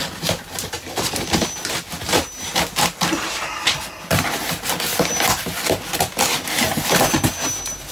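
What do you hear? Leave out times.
Cardboard delivery boxes and record sleeves being handled: box flaps folded and the box shifted, with rustling and scraping and irregular knocks and taps.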